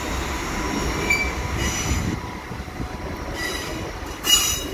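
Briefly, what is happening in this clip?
Regional train rolling slowly past a platform with a steady low rumble, its wheels giving about six short, high-pitched squeals.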